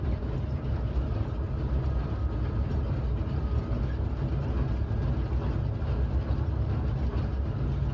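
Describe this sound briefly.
Hokuriku Juki Kogyo narrow-gauge diesel locomotive running.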